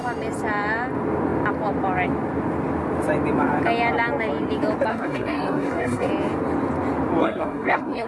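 Steady road and engine noise inside a car cruising on a highway, with people's voices talking over it now and then.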